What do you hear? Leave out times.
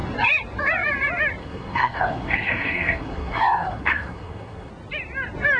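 High, wavering squawking and yelping calls, many in quick succession.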